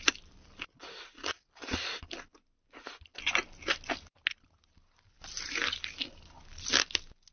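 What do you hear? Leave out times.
Chewing and crunching while eating a burger: crunchy bites and chewing come in bursts, broken by short pauses.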